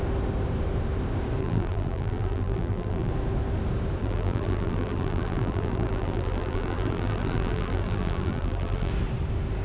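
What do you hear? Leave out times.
Car driving on city streets.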